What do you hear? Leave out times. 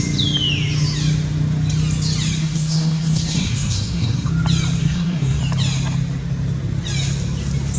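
A steady low engine drone, with many birds calling over it in short, high, downward-sweeping chirps.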